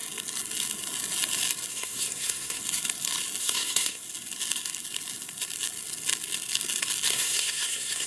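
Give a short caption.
Meat sizzling on the grate of a small charcoal shichirin grill, with fat crackling and sharp pops here and there as it drips onto the coals.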